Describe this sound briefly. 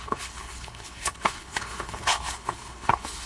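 Paper being handled: pages of a junk journal turned and loose sheets of paper and card moved, giving irregular short taps, flicks and rustles.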